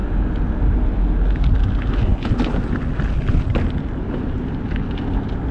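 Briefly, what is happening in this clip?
Mountain bike ridden along a trail: a steady rush of wind on the microphone and tyre rumble, with scattered clicks and rattles from the bike over rough ground.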